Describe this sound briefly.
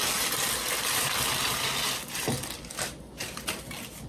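Plastic packaging crinkling and tearing as it is pulled open.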